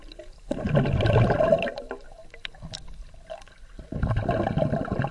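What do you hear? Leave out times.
Sea water heard through an action camera's waterproof housing underwater: muffled swishing and gurgling.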